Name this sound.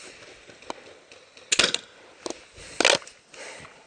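paintball pistol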